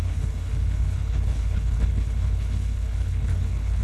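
Steady low drone of an Evektor SportStar's Rotax 912 four-cylinder engine and propeller in flight, heard inside the cockpit, with a faint steady hum above it.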